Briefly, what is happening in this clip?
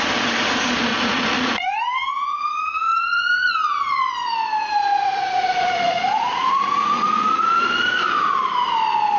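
Engine and street noise as the Mercedes-Benz Atego fire engine leaves its station.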